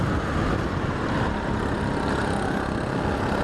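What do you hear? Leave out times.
Go-kart engine running hard from onboard the kart, its pitch rising and falling as the kart speeds up and slows for corners.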